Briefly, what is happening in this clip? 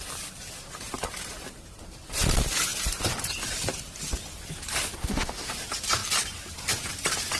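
Leaves and twigs of a citrus tree rustling and cracking as a bamboo pole is pushed and knocked through the branches.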